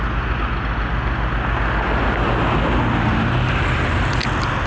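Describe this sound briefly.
Diesel locomotives of a Union Pacific rock train running with a steady low engine drone, mixed with road traffic noise.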